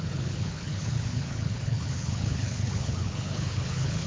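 Steady low rumble of outdoor background noise with a faint hiss above it.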